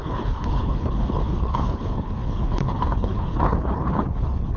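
Wind buffeting an action camera's microphone, a loud, steady rumble with a hiss above it, while the snowboard slides over snow. A few sharp clicks stand out.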